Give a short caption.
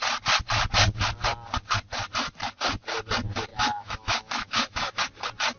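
Hand saw cutting through a wooden log hive.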